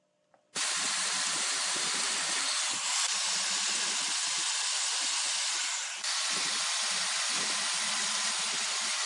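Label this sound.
wood lathe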